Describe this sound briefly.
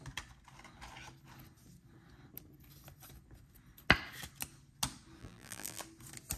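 Soft, scattered rustles and clicks of trading cards being handled and slid into a thin plastic card sleeve.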